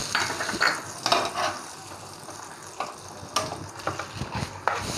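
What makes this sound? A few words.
frying oil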